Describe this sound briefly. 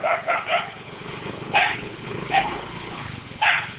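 A pack of street dogs barking.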